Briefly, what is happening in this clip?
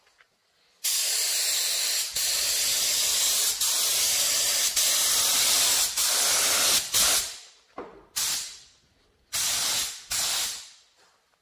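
Gravity-feed spray gun hissing with compressed air as it sprays paint. It comes in long bursts separated by short pauses.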